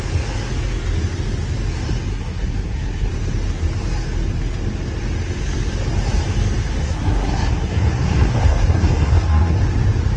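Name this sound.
car interior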